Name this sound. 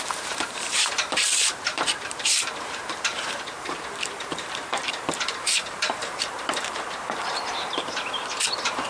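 filler spreading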